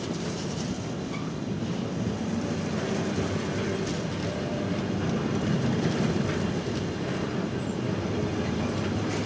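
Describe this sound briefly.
Container flat wagons of a freight train rolling past: a steady rumble of steel wheels on the rails.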